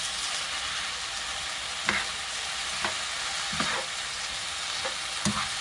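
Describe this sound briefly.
Shredded potatoes and carrots sizzling in oil in a frying pan as they are stir-fried.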